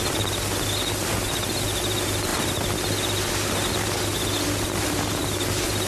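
Steady hiss with a low hum, the background noise of a worn old film soundtrack, with no speech and no distinct event.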